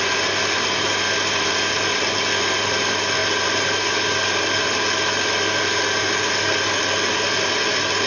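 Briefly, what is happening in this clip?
Electric stand mixer running steadily, its motor whining as the beater creams cake batter of margarine, sugar and egg.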